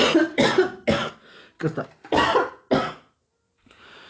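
A person coughing in a fit: about six short coughs in two quick runs over roughly three seconds.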